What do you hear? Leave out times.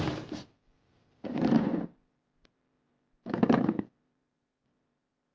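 Four short rustling thumps as a backpack is taken off and set down and a plastic chair is pulled out and sat on.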